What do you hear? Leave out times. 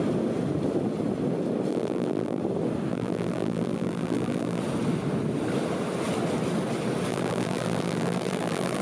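Steady rush of wind on the microphone and water streaming past the hull of a sailing catamaran under way.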